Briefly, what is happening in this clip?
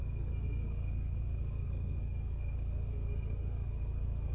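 A diesel engine idling steadily, with a thin steady whine above its low hum.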